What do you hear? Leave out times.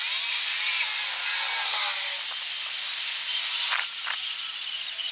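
Outdoor ambience.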